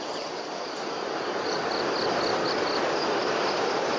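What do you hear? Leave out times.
Insects chirping in rapid, evenly pulsed high trills that run on without break.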